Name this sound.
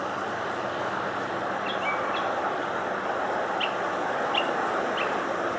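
bird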